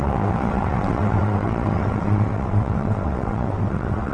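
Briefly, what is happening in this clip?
Running noise of a Keihan electric train heard from inside the car at speed: a steady low rumble of wheels on rail, with faint tones drifting in pitch and a few short knocks along the way.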